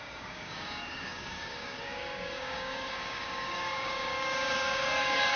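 Radio-controlled model airplane flying by, its motor holding a steady high-pitched note that grows louder as the plane approaches.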